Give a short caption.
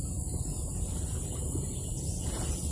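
Steady high-pitched chorus of insects, a continuous even buzz, over a low background rumble.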